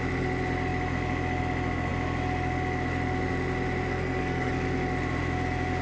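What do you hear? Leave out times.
Hinomoto two-wheel-drive compact tractor's three-cylinder engine running steadily under the load of pulling a single-furrow plough, heard from the driver's seat.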